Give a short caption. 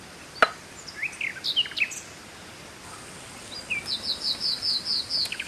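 Birds calling and chirping.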